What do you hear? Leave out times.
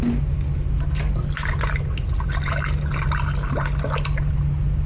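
Water pouring and trickling into a DAB E.sybox pump as it is primed, in spells that stop and start several times, over a steady low hum.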